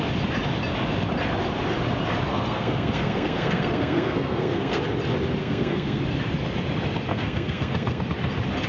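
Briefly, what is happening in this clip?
Intermodal freight train's container wagons rolling past, a loud steady rumble of steel wheels on rail with scattered clicks and clacks.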